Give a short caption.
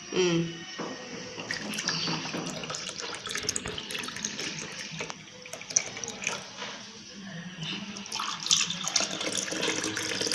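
Sweetened buttermilk (lassi) poured in a stream from a stainless steel pot into glass tumblers, the liquid splashing as it fills them.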